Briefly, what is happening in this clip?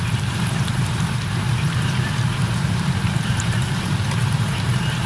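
Tofu cubes deep-frying in hot oil in a wok: a steady sizzle and bubbling with many fine crackles, over a steady low hum.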